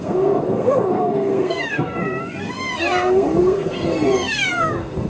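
Spotted hyenas calling: drawn-out, wavering cries that rise and fall in pitch. Twice a high squeal soars above lower moaning calls.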